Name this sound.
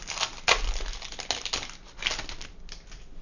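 foil wrapper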